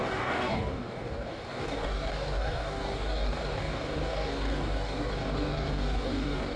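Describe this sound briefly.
Royal Enfield Classic 350 single-cylinder engine running on the move, with wind rumbling on the microphone.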